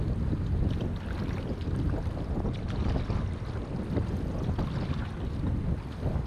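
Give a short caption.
Wind buffeting a bow-mounted camera's microphone, mixed with the repeated splash of a double-bladed paddle entering and leaving the water and water rushing along a surfski's hull under steady forward strokes.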